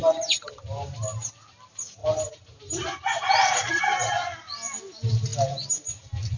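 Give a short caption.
Domestic turkeys calling as they peck at leafy greens.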